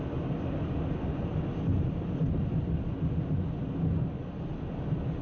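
Steady low rumble of a car driving on a wet highway, heard from inside the cabin: tyre and road noise.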